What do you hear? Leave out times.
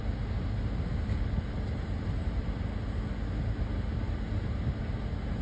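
A vehicle idling with a steady low rumble and hum.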